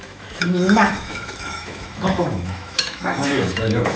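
Metal spoon stirring soup in a bowl, scraping and clinking against the bowl, with a couple of sharp clinks.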